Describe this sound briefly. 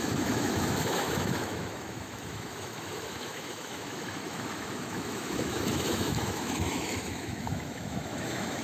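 Small Black Sea waves washing in over rocks and pebbles at the water's edge.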